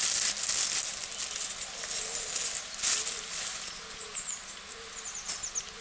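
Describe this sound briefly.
Small animals in a pen.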